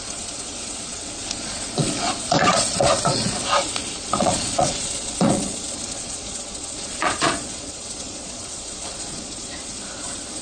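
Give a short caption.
Onion, garlic and ginger frying with curry powder in a non-stick saucepan: a steady sizzle, with short scraping strokes as the mixture is stirred in bursts.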